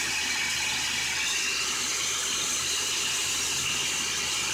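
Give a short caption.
Homemade belt sander driven by a 4-inch angle grinder, running steadily with a high-pitched motor whine as the sanding belt turns over its rollers.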